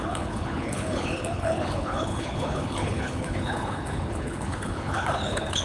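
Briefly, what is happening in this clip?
Table tennis balls clicking off paddles and tables in quick, irregular taps, from several tables at once, over background voices.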